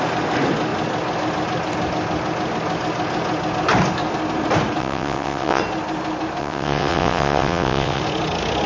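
Three sharp knocks as a four-wheel-drive utility vehicle's door is handled and shut, then its engine starts a second later and runs, rising in pitch as the vehicle pulls away.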